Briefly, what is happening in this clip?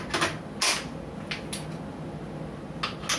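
Irregular sharp clicks and clacks of metal camera-support gear being handled: quick-release clamps and tripod heads snapping on and off and parts set down on a tile floor. A faint steady hum runs underneath.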